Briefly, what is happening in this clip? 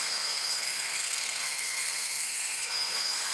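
Angle grinder with a diamond blade cutting into a spalled concrete floor joint, a steady high whine over the hum of the dust-extraction vacuum on its shroud.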